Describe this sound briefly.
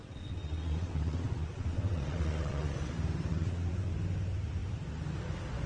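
A steady low mechanical hum of a running motor, even throughout with no clear rhythm or pitch changes.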